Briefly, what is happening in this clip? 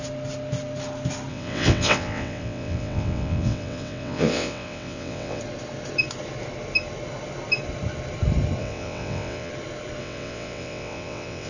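Hot air rework station blowing with a steady hiss and a low hum.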